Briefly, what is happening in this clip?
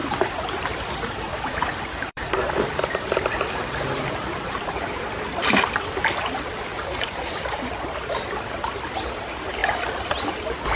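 Shallow stream water trickling and splashing around a wading person, with a few sharp knocks as a wooden spear jabs among roots and leaves on the bank.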